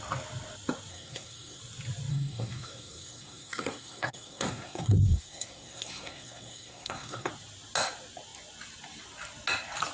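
A metal spoon stirring cake batter in a glass mixing bowl, with scattered clinks and taps of the spoon against the glass and a soft low thump about four and a half seconds in.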